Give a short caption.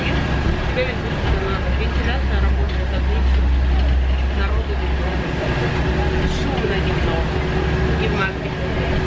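Inside a moving city bus: steady engine and road rumble with a constant hum, the low rumble swelling and easing several times.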